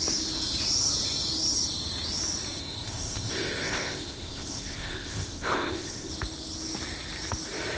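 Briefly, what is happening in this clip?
Tropical rainforest insect chorus: a steady high-pitched buzzing.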